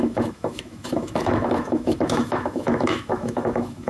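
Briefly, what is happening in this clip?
Phillips screwdriver turning small screws out of a MIP robot's plastic body, with irregular clicks, scrapes and knocks of the plastic casing being handled on a wooden table.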